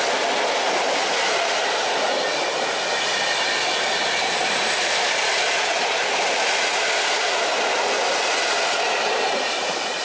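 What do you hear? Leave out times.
Passenger coaches of a PKP Intercity train rolling past at speed on a railway bridge.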